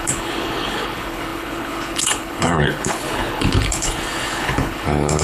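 A few scattered clicks of a computer keyboard and mouse. A man's voice makes a brief sound a little before the middle, then a held, steady-pitched vocal sound near the end.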